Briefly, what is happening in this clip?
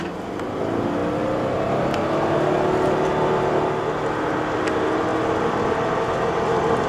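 Subaru Levorg 1.6 GT-S's turbocharged 1.6-litre boxer four under full throttle from a standstill, heard from inside the cabin.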